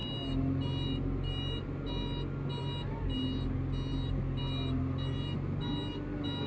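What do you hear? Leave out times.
JCB backhoe loader's diesel engine working under changing load.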